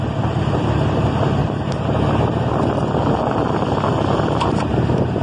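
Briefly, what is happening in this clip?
Ford van's engine running, a steady drone heard from underneath the vehicle.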